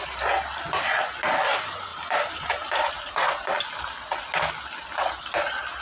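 A metal spoon scraping and stirring a tomato-and-onion sauce in a frying pan, about two strokes a second, pausing briefly near the end, over the sauce's steady sizzle as it fries.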